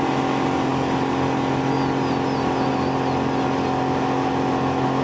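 Yamaha Enduro two-stroke outboard motor running steadily at cruising speed, driving a small boat. The engine note holds an even drone with no change in pitch.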